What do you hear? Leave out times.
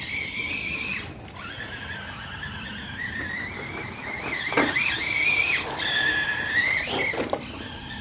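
RC truck's Titan 550 12-turn brushed electric motor whining through its gears, the pitch rising as it speeds up and falling as it backs off, in several bursts. A few sharp knocks come in between.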